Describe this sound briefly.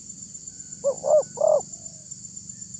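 Spotted dove cooing.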